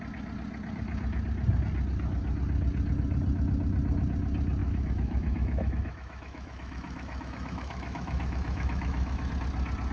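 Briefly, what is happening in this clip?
Tata Ace mini truck's small diesel engine idling steadily, growing louder and softer in stretches.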